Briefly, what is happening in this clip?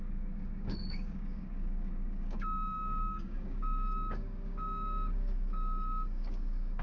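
JCB 3CX backhoe loader's diesel engine running under varying load, with its reversing alarm beeping in two runs.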